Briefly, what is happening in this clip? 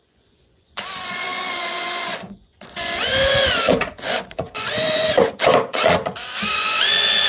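Cordless drill driving screws to fix metal caster wheels to a wooden cabinet. It runs in two spells of short bursts.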